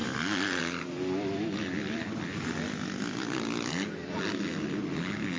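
Motocross bike engines revving hard, the pitch repeatedly rising and falling as the bikes accelerate and back off around the track.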